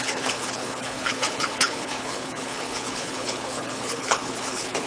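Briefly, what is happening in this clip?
Mechanical pencil sketching on sketchbook paper in quick, short feather strokes.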